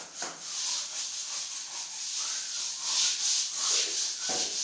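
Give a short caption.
Long-handled floor scrubber scrubbing a tiled floor in quick back-and-forth strokes, a steady scratchy rasp that stops briefly a few times.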